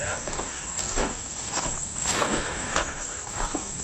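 Steady high-pitched chirring of insects, with scattered footsteps and rustling on dry grass and mud.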